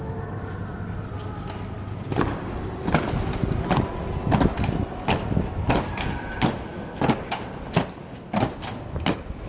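Guard soldiers' boots stamping in a ceremonial march step on wet stone, sharp regular strikes about one every two-thirds of a second. The stamping starts a couple of seconds in.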